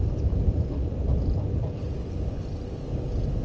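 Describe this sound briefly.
Outdoor bush ambience.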